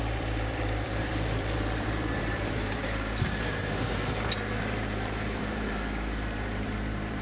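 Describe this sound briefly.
Tractor engine running steadily at idle, an even low hum.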